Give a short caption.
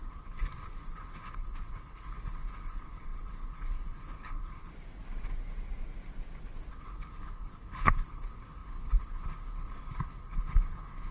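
Mountain bike ridden fast over a dirt singletrack: a steady rumble of tyres on packed dirt with scattered knocks and rattles over bumps.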